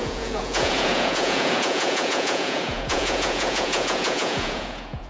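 Rapid gunfire in long strings of fast shots, starting about a second in and dying away near the end.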